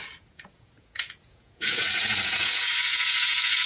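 Retract mechanism of a toy Batman grapnel launcher replica: a single click about a second in, then a steady mechanical whirr with a gear-like rattle from about two seconds in. The launcher is broken and its string is not retracting.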